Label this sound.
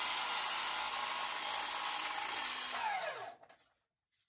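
miter saw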